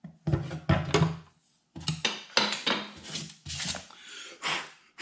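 Wooden jig blocks being handled and knocked against each other and the guitar's wooden top as they are lifted off, in a series of short knocks and rubs.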